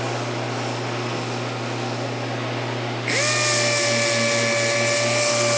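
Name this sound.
air sander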